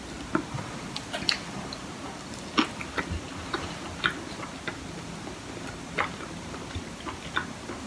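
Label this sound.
chewing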